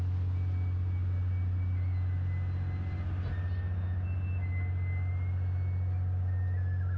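Sightseeing boat's engine running with a steady low drone, heard on board.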